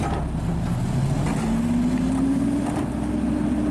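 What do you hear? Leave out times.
Diesel engine of a Mack MR rear-load garbage truck revving up under load as the McNeilus packer runs.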